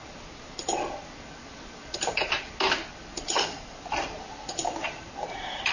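Computer mouse and keyboard clicking: about a dozen short, sharp clicks at irregular intervals.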